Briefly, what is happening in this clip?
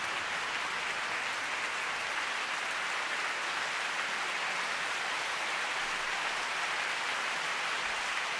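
Audience applauding in a concert hall.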